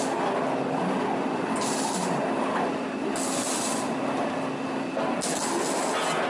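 A two-seat 5D cinema motion system running a ride: a steady rumbling with a faint low hum, broken by three short bursts of hissing, one every one and a half to two seconds.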